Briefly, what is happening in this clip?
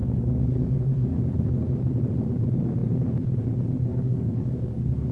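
Steady low drone of piston-engined bomber aircraft in flight, an even hum without breaks.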